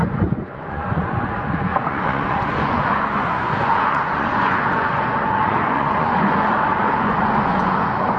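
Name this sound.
ambient noise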